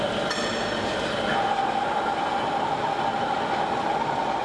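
Centre lathe running under power while a grooving tool cuts into a spinning mild steel shaft: a steady machine noise with a steady tone that sets in about a second in, after a sharp click.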